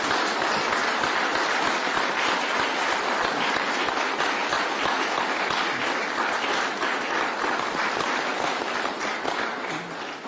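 A small seated audience applauding with steady, dense hand-clapping that dies away near the end.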